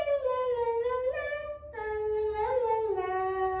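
A woman humming a slow wordless tune in two long phrases, the notes sliding from one pitch to the next, with a short break about halfway.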